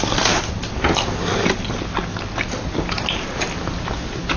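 Spicy ramen noodles slurped into the mouth at the very start, followed by soft chewing with scattered small wet clicks.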